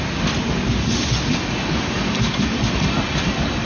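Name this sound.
passenger train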